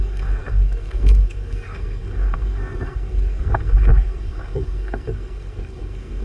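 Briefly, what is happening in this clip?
Knocks, bumps and clicks of a fisherman's gear against a plastic kayak, over a constant low rumble.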